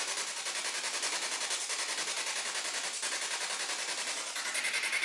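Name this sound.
static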